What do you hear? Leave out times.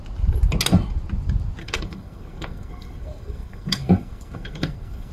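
Irregular metallic clicks and clinks of a socket wrench and wheel bolts as a road wheel is bolted back onto the hub.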